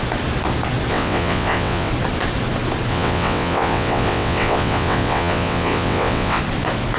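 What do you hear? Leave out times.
Scattered faint clicks and ticks at an irregular pace over a low steady hum of room noise.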